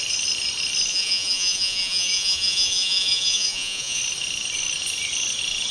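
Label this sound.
insects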